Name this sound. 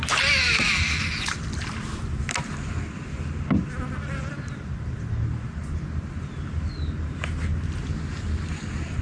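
insect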